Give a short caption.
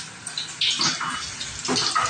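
Medu vada batter deep-frying in hot oil in a steel kadhai: irregular crackling and spitting, with a few louder pops.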